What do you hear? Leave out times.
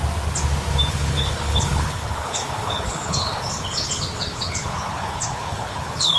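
Small birds chirping, with scattered short high calls and a few falling whistled notes, over a steady outdoor hiss.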